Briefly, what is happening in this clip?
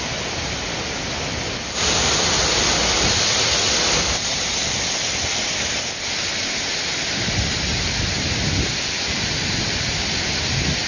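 Steady roar of a tall waterfall, a dense rushing noise with low rumbling swells.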